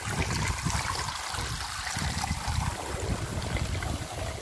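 Wind buffeting the microphone in uneven low gusts over a steady soft outdoor hiss, fairly quiet.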